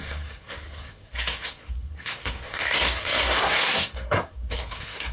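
Rustling and crinkling of a sheer drawstring organza pouch being opened and its contents, a printed card and a small packet, pulled out; loudest about two to four seconds in.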